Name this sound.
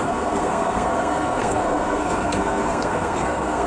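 meat grinder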